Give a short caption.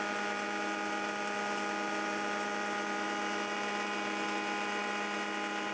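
Spindle moulder with a power-feed wheel running steadily while machining a curved wooden arch moulding: a constant motor hum with a high hiss of cutting over it.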